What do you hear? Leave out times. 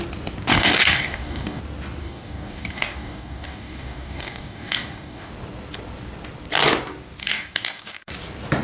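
Masking tape being pulled off the paintwork of a steel motorcycle fuel tank: a series of short tearing and crinkling sounds.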